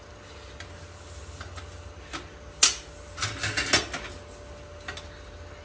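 Metal clicks and clinks from hands working a steel tilt-seat bracket and its bolts: a few light ticks, one sharp click about three seconds in, then a quick cluster of clinks, over a steady low hum.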